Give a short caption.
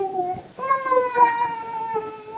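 A young girl singing unaccompanied: two short held notes.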